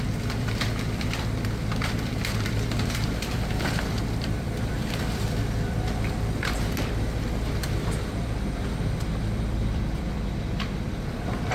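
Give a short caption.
Excavator's diesel engine running steadily as it tears down a wood-framed house, with bursts of cracking wood and crashing debris several times.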